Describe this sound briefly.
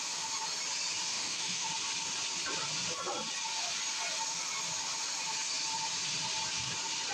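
Large sawmill band saw ripping a thick timber beam lengthwise: a steady hiss of the blade cutting through the wood, with a faint steady tone from the running machine underneath.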